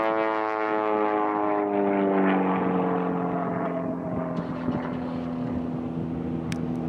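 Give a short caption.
Propeller aerobatic plane's engine droning overhead in a display.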